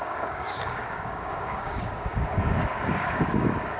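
Wind buffeting the camera microphone in irregular gusts, over a faint steady drone.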